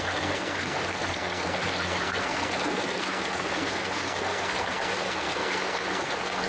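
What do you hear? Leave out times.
Fast-flowing forest stream running steadily, an even rushing of water with a low steady hum underneath.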